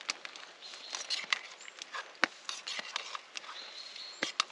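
Irregular light taps and clicks, a few a second, with two short high whistling tones, about a second in and again near the end.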